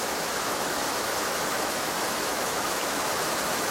from/behind window, Novigrad, Croatia - morning rain, seaside window